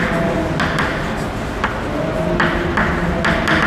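Chalk writing on a blackboard: a string of short, sharp ticks and taps at uneven spacing as the chalk strikes and drags across the board, coming closer together near the end.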